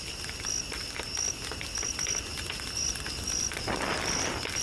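Night-time insect chorus: steady high-pitched cricket chirping that pulses on and off, with scattered small clicks. A brief hiss of noise comes about four seconds in.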